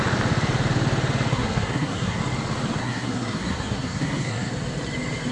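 Small motorcycle engine running with a steady low pulse, slowly fading.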